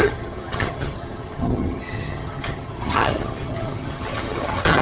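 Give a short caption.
A sliding glass door panel being handled and fitted into its frame: a string of about seven sharp knocks and clatters, irregularly spaced.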